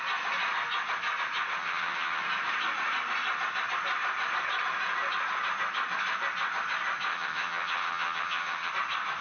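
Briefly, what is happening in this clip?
Sound decoder of an HO-scale Roco BR52 steam locomotive model playing quick, steady steam exhaust chuffs through the model's small speaker.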